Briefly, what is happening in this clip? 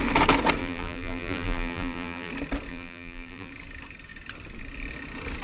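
Mountain bike descending a dirt forest singletrack: tyres rolling and crunching over dirt, rocks and roots, with the bike rattling and clicking over bumps.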